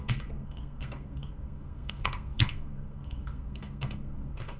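Computer keyboard keys pressed one at a time for shortcuts: about ten separate, irregularly spaced clicks, the sharpest a little under two and a half seconds in, over a low steady hum.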